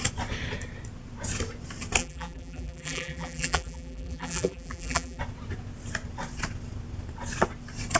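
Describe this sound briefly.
Small paper pocket timetable booklets handled and leafed through by hand.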